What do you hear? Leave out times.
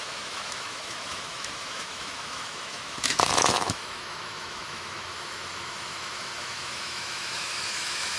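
Lego trains running on plastic track: a steady whirring rush from the motors and wheels, with scattered light clicks.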